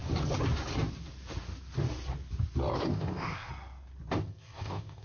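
Split firewood being handled and stacked: sticks of wood knocking together in a string of irregular clunks, with some scraping, most of them in the first half.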